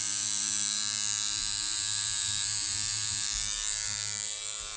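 Deki Irons Sensei rotary tattoo machine running at about 7 volts, a steady electric buzz.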